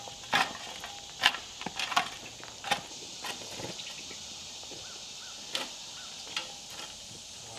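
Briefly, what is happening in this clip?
Steel shovel scraping and scooping clay soil into a trench.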